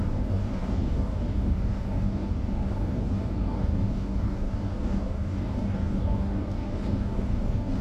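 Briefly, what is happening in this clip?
Cabin noise of a Trenord TAF electric multiple unit running at speed: a steady rumble of wheels on rail under a steady low hum, with a few faint clicks.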